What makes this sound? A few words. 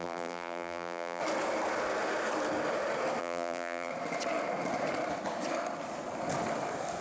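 skateboard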